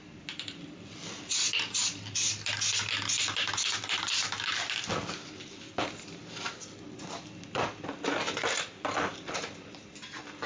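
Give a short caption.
Aerosol spray-paint can sprayed in short hissing bursts.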